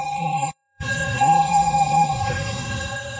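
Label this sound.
level crossing alarm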